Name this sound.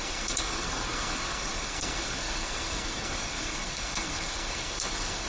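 computer mouse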